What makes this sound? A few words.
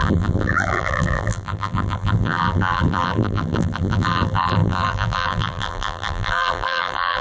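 poultry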